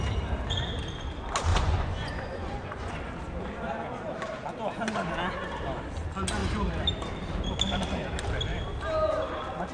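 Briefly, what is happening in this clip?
Badminton hall sounds: sharp clicks of rackets hitting shuttlecocks and short squeaks of shoes on the wooden court floor, scattered irregularly, with people talking in the background.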